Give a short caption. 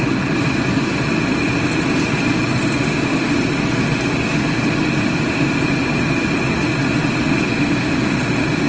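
A gas stove burning under a lidded wok of soup water makes a steady rushing hum, with a faint constant high whine over it.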